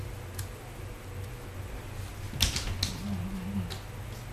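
Sharp clicks and knocks of a cat's claws scrabbling on wooden cupboard doors, the loudest cluster a little past halfway, followed by a short low wavering hum.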